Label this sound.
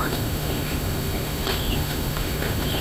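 tennis racket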